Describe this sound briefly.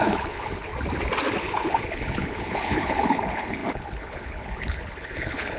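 Shallow water sloshing and lapping against shoreline rocks as a large fish in a mesh net is handled at the water's edge.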